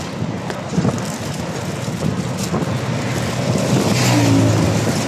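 Ride noise from a moving vehicle: steady engine and road rumble with wind, and a plastic bag crinkling as it is handled. About four seconds in, an engine briefly gets louder.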